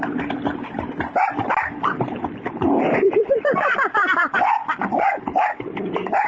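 A Boston terrier barking in a swimming pool amid rapid splashing of water, with a wavering, pitched cry about halfway through.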